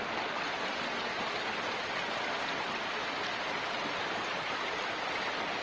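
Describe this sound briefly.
Small creek flowing and splashing down over rocks: a steady, even rush of water.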